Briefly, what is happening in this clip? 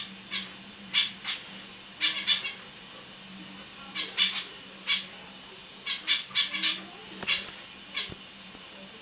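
Caged finches calling: short, high chirps, singly and in quick clusters, scattered throughout.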